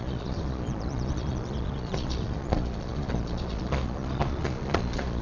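Birds chirp briefly at first. Footsteps follow, crunching on gravel, starting about one and a half seconds in and coming faster and more often toward the end.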